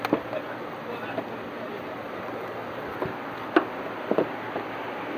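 A car's hood latch being worked by hand: a few light clicks and knocks over steady outdoor background noise.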